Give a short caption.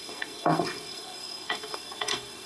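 Scattered light metal clicks and taps as the small die-cast connecting rod and brass piston of a toy steam engine are handled and fitted onto the crank.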